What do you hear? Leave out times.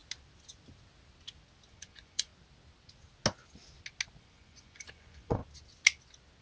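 Irregular sharp clicks, with a few duller knocks, from a Spyderco Paramilitary 2 folding knife handled on the bench while its pivot tension is being set: the blade is swung open and shut and the lock and detent snap.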